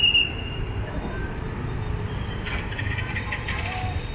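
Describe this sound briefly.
City street ambience: a steady low rumble of traffic.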